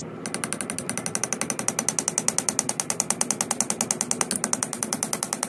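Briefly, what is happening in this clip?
Small hammer tapping a punch in a quick, steady run of light metal taps, driving the Geissele Maritime bolt catch roll pin into an AR-15 lower receiver.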